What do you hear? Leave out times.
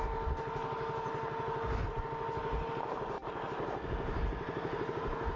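KTM RC motorcycle's single-cylinder engine running at low revs as the bike picks its way over a rocky dirt trail.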